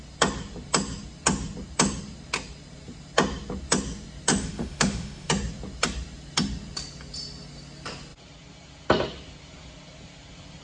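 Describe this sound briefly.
Hammer blows on a steel drift held against a heavy truck's front-axle king pin, steel on steel with a short ring after each strike.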